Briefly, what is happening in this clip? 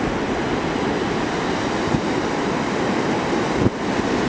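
Ocean surf: a steady rush of breaking waves. Wind buffets the microphone.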